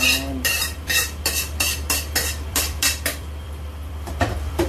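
A metal spoon scrapes and knocks against a metal wok and the rim of an aluminium pot as food is scooped from one to the other, about two sharp clatters a second. It then goes quieter, with a couple of lighter clinks near the end.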